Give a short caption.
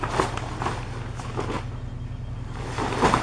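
A tent rain fly being dragged, flapped and shaken out across a concrete floor: the fabric rustles and swishes in irregular bursts, with footsteps, over a steady low hum.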